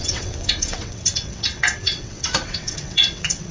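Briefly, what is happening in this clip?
Kitchen utensils and dishes clinking and knocking in scattered short strikes.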